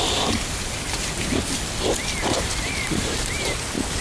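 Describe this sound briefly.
Wild boars rooting in mud, giving short, scattered low grunts and snuffles over a steady hiss.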